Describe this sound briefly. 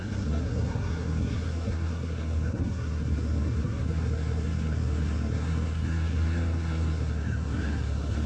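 New Holland 3630 tractor's diesel engine running under load as its front blade pushes soil.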